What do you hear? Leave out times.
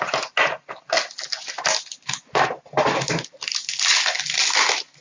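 Hockey card box packaging handled and opened by hand: irregular crinkling and rustling that goes on nearly throughout.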